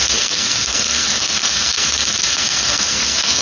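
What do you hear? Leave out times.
Chuck steak sizzling on a grill over mesquite lump charcoal.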